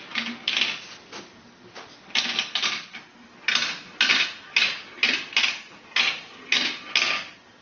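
Marbles clattering through a plastic marble run: a string of sharp plastic clicks and rattles, about two a second for a stretch, dying away near the end.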